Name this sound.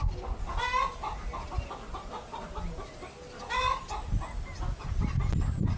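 chicken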